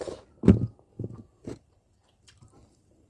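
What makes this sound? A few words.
chewing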